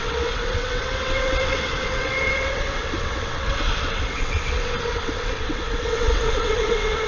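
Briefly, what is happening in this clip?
Electric go-kart motor whining, its pitch rising and falling as the kart speeds up and slows through the corners, over the rumble of the kart on the track.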